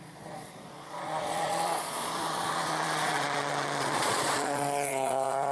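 Fiat Seicento rally car's engine approaching under hard throttle and passing close by, getting steadily louder. It briefly lifts off the throttle about one and a half seconds in and again about four and a half seconds in, then the pitch rises as it accelerates away.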